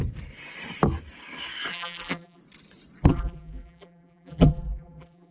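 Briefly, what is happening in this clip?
Fishing gear being handled on the deck of an aluminium bass boat: scattered knocks, clunks and clicks.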